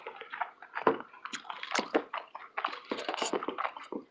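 Wet chewing and mouth smacks of someone eating, coming as irregular short clicks.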